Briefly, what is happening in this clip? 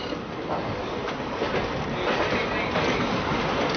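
Indian Railways express passenger coaches rolling past close alongside, their wheels clattering over rail joints over a steady rumble.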